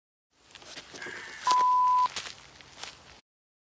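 A single flat, steady beep about half a second long, an edited-in bleep tone, heard over faint clatter of metal dirt bike parts being handled on plywood. The sound cuts to dead silence near the end.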